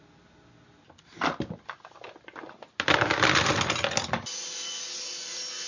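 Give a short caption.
Wooden screwdriver rack and loose screwdrivers handled on a workbench: a few knocks and clatters.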